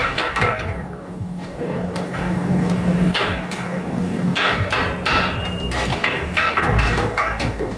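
Two flat steel chopping blades striking a hot iron griddle in rapid runs of metallic clangs, kottu-style chopping and mixing of a noodle stir-fry, with a short lull between runs.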